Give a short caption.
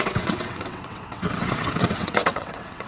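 Molten metal poured from a crucible onto a rubber toy figure in a metal baking tray, crackling and sizzling with many sharp pops as the toy burns and flames flare up.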